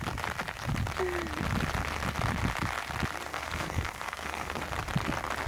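Rain pattering close to the microphone as many irregular light taps, with faint voices in the background.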